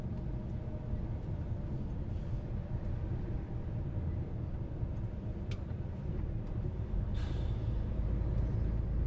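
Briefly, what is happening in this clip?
Truck engine and road noise heard from inside the cab while cruising steadily on a highway.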